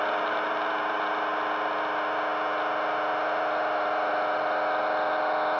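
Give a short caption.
Electric guitar through the TondemoBender β2, a homemade Tone Bender-style germanium transistor fuzz with its attack knob at maximum: one long held note sustaining at an even level under a gritty fuzz noise.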